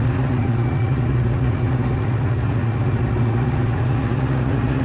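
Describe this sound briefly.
Yamaha Venture snowmobile engine running under way at a steady pace.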